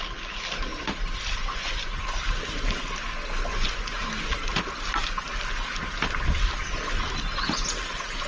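Steady trickle of a shallow rocky stream, with a few brief clicks and soft squelches from hands kneading wet mud; the sharpest click comes about five seconds in.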